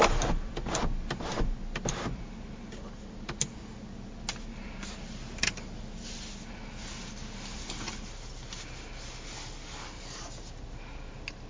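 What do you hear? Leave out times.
Handling noises inside a car cabin.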